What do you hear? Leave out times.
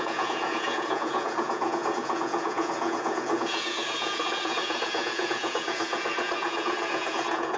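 Small machine running steadily with a fast, even rattle: the working machinery of a G scale model lumber mill.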